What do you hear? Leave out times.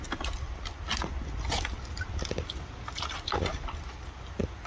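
A cat pawing at water in a shallow plastic tray: faint, irregular taps and small splashes.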